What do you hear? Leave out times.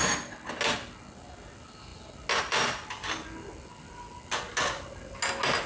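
Steel double-ended spanners clinking and clattering against each other as they are picked up and handled. There are several short metal clinks with a ringing tone.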